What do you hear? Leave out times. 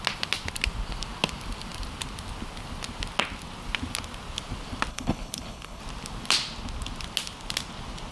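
Campfire of damp wood crackling.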